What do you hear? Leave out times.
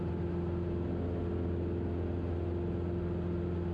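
Cessna Super 175's piston engine and propeller droning steadily in flight, heard from inside the cockpit.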